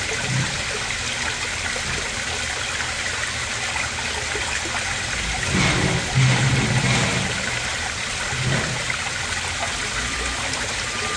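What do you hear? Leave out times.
Steady splashing of a koi pond's waterfall spilling over rocks into the pond.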